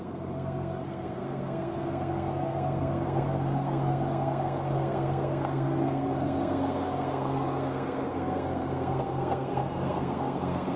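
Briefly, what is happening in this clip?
JR East GV-E400 series diesel-electric railcar running along the platform track: a steady engine and motor hum with wheel clatter on the rails.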